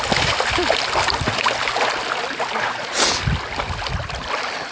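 Lake water splashing and sloshing around a swimmer's strokes, with a brief louder splash about three seconds in and low wind rumbles on the microphone.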